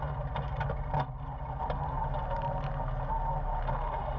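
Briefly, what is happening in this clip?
ATV engine running at a steady, even pace while the machine travels a rough dirt trail, with scattered sharp clicks and knocks that bunch up late in the stretch.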